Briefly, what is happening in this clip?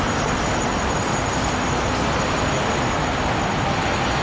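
Steady city street traffic noise: an even wash of vehicles passing, with no single one standing out.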